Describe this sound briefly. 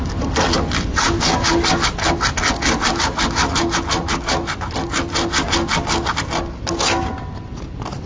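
Sandpaper rubbing back and forth on the cast-iron water-pump mounting face of a Ferguson TO-20 engine block, scouring off old gasket residue.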